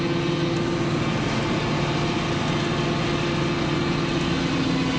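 Large circular sawmill blade cutting lengthwise through an oak log, with the mill's power unit running steadily under load.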